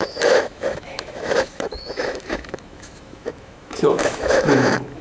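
A young bird splashing and fluttering its wet wings on the edge of a plastic bath basin: short rustling flurries and a couple of sharp clicks. A person's voice comes in near the end.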